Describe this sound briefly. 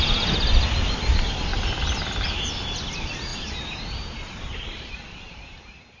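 Songbirds singing and calling over a low rumble.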